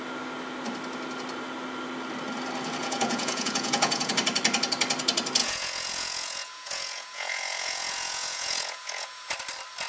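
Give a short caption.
A gouge cutting a spinning sugar maple crotch blank on a wood lathe, a steady rough scraping that swells and drops as the tool takes passes.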